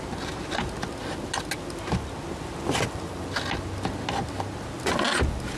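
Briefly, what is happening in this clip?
A string of sharp plastic clicks and knocks from hand-adjusting a car's interior fittings: the seat-belt height adjuster on the door pillar and a front-seat headrest on its metal posts.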